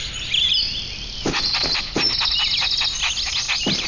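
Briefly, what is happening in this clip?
Outdoor birdsong ambience.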